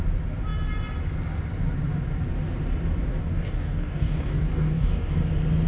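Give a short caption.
Steady low rumble of road traffic and vehicle engines.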